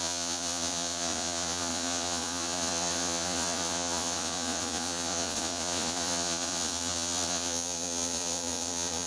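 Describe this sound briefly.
Tractor-driven wheat thresher running steadily under load as bundles of wheat are fed into it: one continuous mechanical drone of the threshing drum and blower together with the tractor engine.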